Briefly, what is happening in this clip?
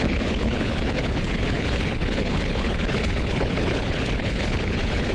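Loud, steady roar of a C-17's turbofan engines and rushing slipstream inside the cargo hold with the rear ramp open in flight.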